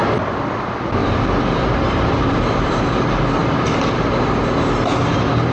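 A steady low rumble, with one sharp smack about four and a half seconds in.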